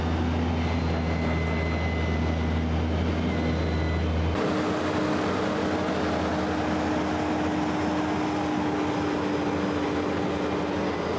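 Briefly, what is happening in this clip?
A heavy-haul tractor-trailer's diesel engine runs steadily while its long multi-axle trailer rolls slowly through a turn, making a loud, continuous low rumble.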